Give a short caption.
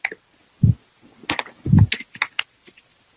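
Irregular light clicks of computer keyboard keys being typed on.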